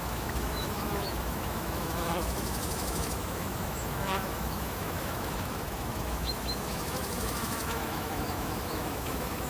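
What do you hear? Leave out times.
Insects buzzing over a steady outdoor background hiss.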